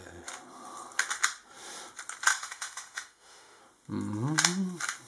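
YJ MGC Elite magnetic 2x2 speed cube being turned by hand: a run of sharp plastic clicks as the layers snap into place, a dry, almost ceramic-sounding clack from an unlubricated cube. A short wordless hum from the cuber sits at the start and again about four seconds in.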